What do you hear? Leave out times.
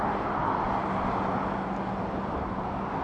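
Dual-carriageway traffic: a steady roar of tyres and engines that swells as cars, vans and lorries pass.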